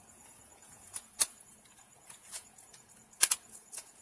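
Hands pressing on a Dell Inspiron N4050 laptop keyboard: several sharp, irregular clicks, the loudest pair close together about three and a half seconds in.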